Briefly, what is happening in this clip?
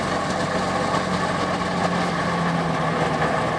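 Tractor-powered wheat thresher running steadily while threshing, its drum and fan driven by the tractor's engine: a loud, even mechanical drone.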